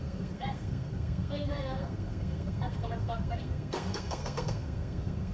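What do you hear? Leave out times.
A steady low machine hum, with a steel spatula scraping and clicking against an iron wok as potato curry is stirred.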